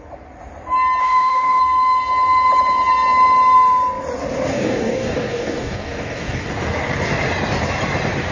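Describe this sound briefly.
WAP7 electric locomotive's horn sounding one long blast.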